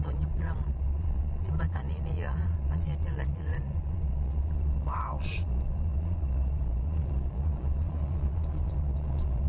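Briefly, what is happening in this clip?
Road and engine noise inside the cabin of a moving car: a steady low rumble from the tyres and engine at driving speed.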